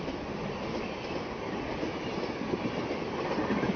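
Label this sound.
train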